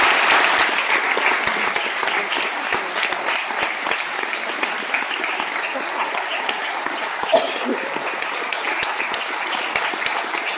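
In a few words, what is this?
applause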